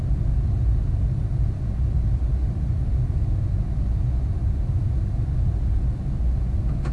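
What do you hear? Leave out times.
Steady low rumble in the cockpit of an Airbus A380 taxiing, the engines at idle along with the cockpit's air and rolling noise.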